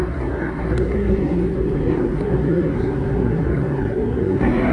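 A steady low hum. A second, slightly louder hum with several steady tones joins near the end.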